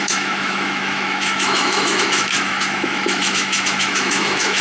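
Two sharp clicks near the start, then runs of light, rapid ticking with one more click in the middle, as the metal head and lens bezel of a small UltraFire XD-98H zoom flashlight are twisted and unscrewed by hand.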